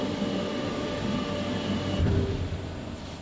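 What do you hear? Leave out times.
EPS foam pattern embossing press running as it opens.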